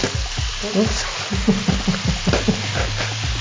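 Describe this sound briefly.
Onions and bell peppers sizzling steadily in a hot stainless steel frying pan as tomato sauce is poured in and stirred, with a few sharp taps of the utensil against the pan.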